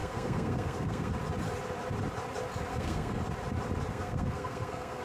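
Steady background hum with an uneven low rumble.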